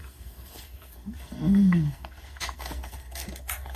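A person gives a short falling "mm" of enjoyment while tasting candy, then plastic candy packaging crinkles and clicks in quick, irregular crackles as it is handled.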